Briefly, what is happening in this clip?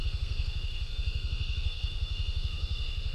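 An idling engine with a steady, low, evenly pulsing thrum, under a steady high-pitched drone.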